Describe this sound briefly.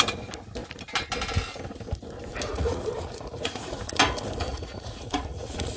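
Stovetop coffee percolator perking on a rocket stove's stick fire: a steady bubbling hum.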